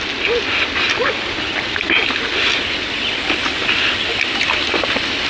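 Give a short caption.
Close-up eating sounds of chicken eaten by hand: chewing and lip smacking, heard as irregular short sharp clicks over a steady outdoor hiss.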